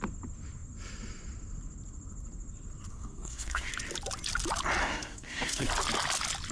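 A bass thrashing in a landing net at the water's surface, splashing in two loud bursts from about three and a half seconds in, after a few quiet knocks and clicks.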